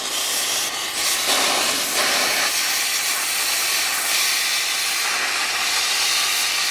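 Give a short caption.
Oxy-fuel cutting torch cutting through the thick steel plate of an excavator bucket ear, a steady hiss of gas and burning metal.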